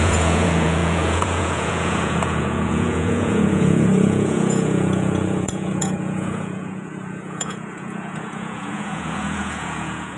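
A motor vehicle's engine running close by, loudest about four seconds in and fading after that. A few light clinks of a fork against a ceramic bowl come in the second half.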